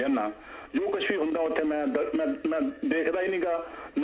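Only speech: a man talking over a telephone line, the sound thin and cut off at the top, with short pauses between phrases.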